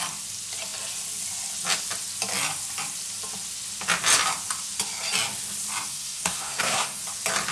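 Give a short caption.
Chopped button mushrooms sizzling in butter in a stainless steel frying pan, stirred and scraped with a metal spoon in many quick strokes.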